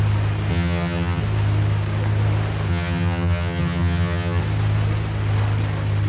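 Steady hiss with a low mains hum: the background noise of an old 1954 live recording, heard in a pause in the recitation.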